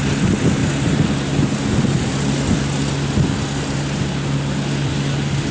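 Rice combine harvester's engine running at a steady, unchanging pitch as the machine cuts lodged rice in a wet paddy.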